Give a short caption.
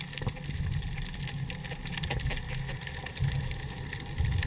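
Underwater sound heard through a camera housing: a steady crackle of many short clicks over a low, uneven rumble of moving water.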